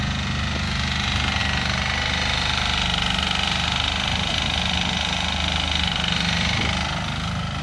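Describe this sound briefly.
Floating mini excavator's engine running steadily while the machine digs in the water.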